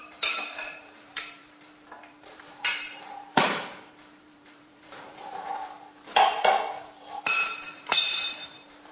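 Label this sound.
impact wrench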